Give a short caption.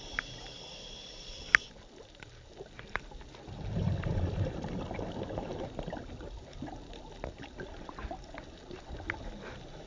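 Scuba diver breathing through a regulator underwater.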